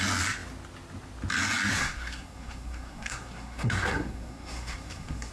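Paper and card being handled on a craft table: two short rustles, then a sharp tap about three and a half seconds in, followed by a few faint ticks.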